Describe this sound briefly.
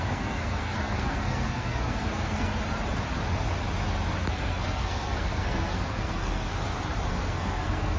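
Steady outdoor city ambience: a constant low rumble and hiss of road traffic, with no clear single event.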